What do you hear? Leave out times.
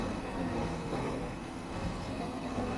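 Diesel railcar running along the line, heard from inside the front of the car.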